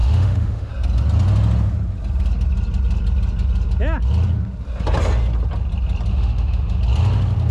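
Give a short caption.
1980s Ford Bronco engine revving in repeated surges under load as the truck struggles for traction over a rut, tyres scrabbling in loose dirt. Without a locking differential, a wheel loses grip and spins.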